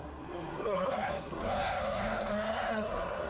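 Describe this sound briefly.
FPV quadcopter's brushless motors and propellers whining, the pitch swooping up and down sharply with every throttle change, over a steadier low tone underneath.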